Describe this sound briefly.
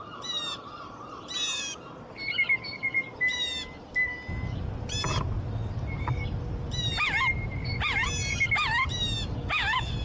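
Woodland birds calling over and over in short, sharp chirps that sweep up and down in pitch.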